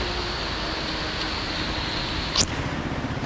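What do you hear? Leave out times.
A motor vehicle's engine and road noise while driving.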